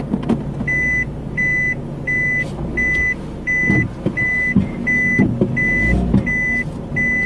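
A vehicle's reversing alarm sounding a single high beep over and over, about three beeps every two seconds, starting about half a second in. Under it an engine runs low, with a few dull knocks.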